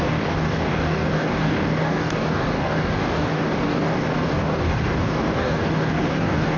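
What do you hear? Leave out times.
CP Series 2240 electric multiple unit approaching slowly along the station tracks: a steady low hum over a constant rumble.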